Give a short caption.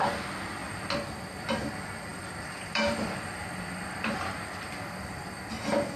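Wooden spatula knocking and scraping against a frying pan as chicken pieces are stirred, in irregular soft taps.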